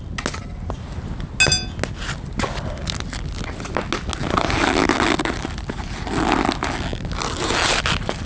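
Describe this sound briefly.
Paper wrapping crinkling and rustling as it is unfolded and handled, in several short rustling spells.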